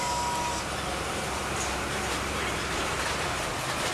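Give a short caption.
Whistle of Orenstein & Koppel 700 mm narrow-gauge steam locomotive No. 14.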